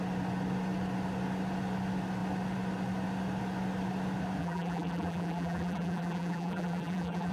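A steady, unchanging low mechanical hum over an even hiss, like a kitchen appliance or fan motor running.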